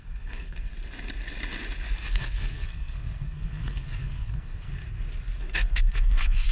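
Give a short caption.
Skis sliding and scraping over snow in turns, with wind noise on the microphone.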